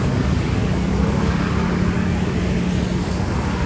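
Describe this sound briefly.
Steady road traffic: the engines of passing cars and motorcycles running together without a break.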